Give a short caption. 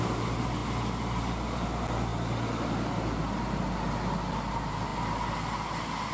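Heavy diesel trucks and a bus driving past on a steep wet road, engines droning, with tyre hiss on the wet asphalt.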